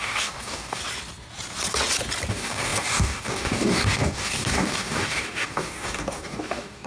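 Stiff old paper crinkling and rustling as a large folded certificate is unfolded and smoothed by hand, with irregular crackles and one sharp crackle about four seconds in.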